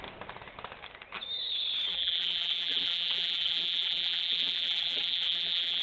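Fireworks going off at close range. Crackling and bangs at the start give way, about a second in, to a loud, steady high-pitched hiss that holds on.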